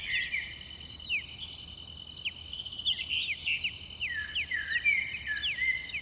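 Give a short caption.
Nature ambience of many small birds chirping in quick, falling calls over a steady high insect trill.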